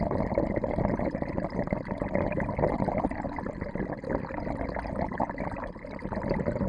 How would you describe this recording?
In this underground mine called Flora tunnel, water is becoming crazy. In a channel, water drains with a curious dentist sound ! Fascinating but also quite... scary !